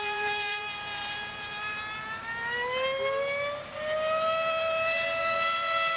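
Screaming high-revving glow two-stroke engine (an Ibragimov IR 40, 6.5 cc) of an F3D pylon racing model aircraft in flight. Its whine sinks in pitch, rises again about two and a half seconds in, holds, and falls once more near the end as the model passes and turns.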